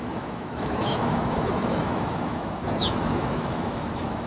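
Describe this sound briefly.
Small birds chirping and singing in quick, high, repeated calls, some sweeping downward.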